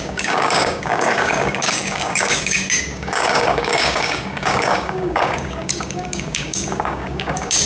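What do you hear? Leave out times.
Lace-making bobbins clicking and clacking against one another in quick, irregular knocks as pairs are crossed and twisted in cloth stitch.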